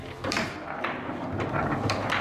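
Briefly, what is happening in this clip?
Foosball table in play: irregular sharp knocks and clacks as the small ball is struck by the plastic figures on the steel rods and the rods are jerked in their housings.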